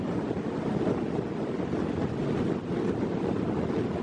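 Strong breeze buffeting the microphone: a steady, loud low rumble with no distinct engine tone, over choppy water washing.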